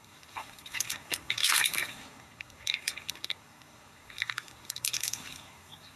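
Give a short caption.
A hardcover picture book being handled: its pages and cover crinkling and rustling in short bursts, with scattered light clicks.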